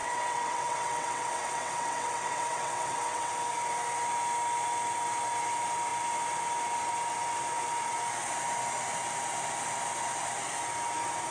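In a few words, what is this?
hair dryer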